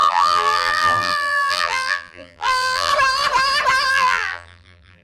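A French bulldog howling in long, high, wavering cries, three in a row: two of about two seconds each and a third beginning near the end.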